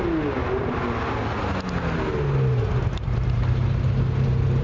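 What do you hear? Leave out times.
Ferrari 360 Spider's V8 engine accelerating past.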